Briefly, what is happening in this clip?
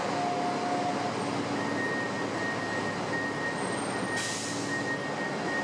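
Steady, loud mechanical rumble and hiss of airport apron noise.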